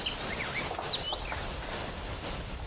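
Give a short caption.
Several short bird chirps over a loud, steady rushing noise outdoors.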